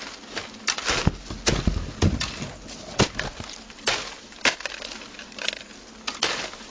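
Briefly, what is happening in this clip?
Dry bamboo sheaths, leaves and twigs crackling and snapping as an arm pushes through a bamboo clump: a string of irregular sharp cracks.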